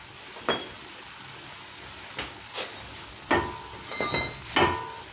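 Metal parts clinking as hands and tools work on a car's front shock absorber and strut mounting: a string of sharp clinks, a few of them ringing briefly. The loudest come about three and a half and nearly five seconds in.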